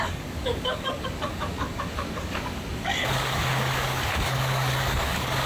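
A quick series of short high chirps, then, about three seconds in, the steady rush of a shallow mountain creek running over rocks, with a low steady hum under it.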